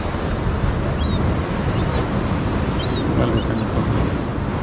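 Wind buffeting the microphone over steady surf noise from waves on the rocks, with a few faint, short high chirps.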